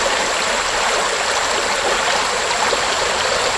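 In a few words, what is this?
spring water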